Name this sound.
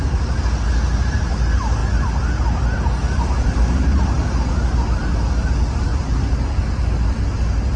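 siren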